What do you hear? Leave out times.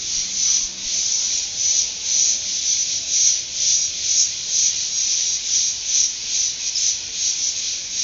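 Insect chorus.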